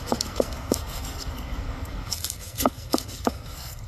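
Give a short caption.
Chef's knife slicing a seared steak on a wooden cutting board.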